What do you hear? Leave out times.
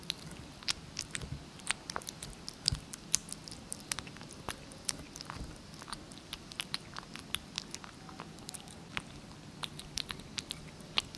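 A kitten eating wet cat food from a stainless steel bowl, heard close up: a steady run of small, quick wet chewing and licking clicks and smacks.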